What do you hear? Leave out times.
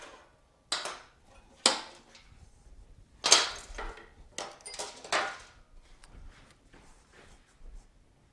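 Metal hand tools clinking as a wrench works the engine mounting bolts on a motorcycle frame: irregular sharp metallic clinks and taps, some in quick clusters, with quiet gaps between.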